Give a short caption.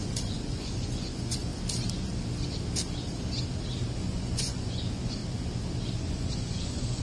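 Outdoor background: a steady low rumble with scattered short, high-pitched ticks and chirps.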